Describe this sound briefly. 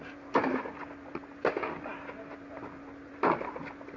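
Tennis rally.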